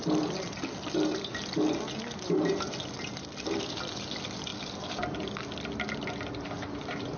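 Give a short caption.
Battered bull stomach pieces deep-frying in a wok of hot oil: a steady bubbling sizzle.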